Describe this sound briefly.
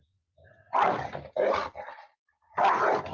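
A guarded, aggressive dog barking from inside its kennel at a man reaching in to free its snagged chain.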